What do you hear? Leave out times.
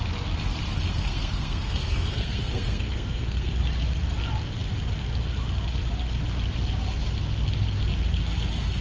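Steady low outdoor rumble, like distant traffic or wind on the microphone.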